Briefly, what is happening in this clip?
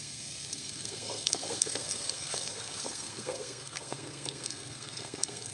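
Sliced vegetables frying in oil in a pan over a wood fire.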